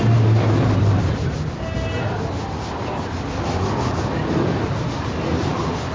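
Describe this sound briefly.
Street ambience.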